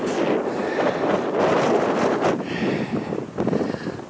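Strong wind blowing across the camera's microphone: a loud, uneven rush of noise that swells and drops with the gusts.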